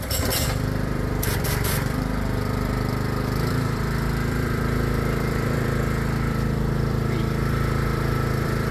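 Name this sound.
pressure washer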